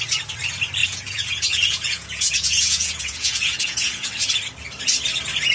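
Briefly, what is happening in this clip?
16-year-old male budgerigar warbling and chattering almost without pause, a dense run of quick high chirps mixed with squawky notes.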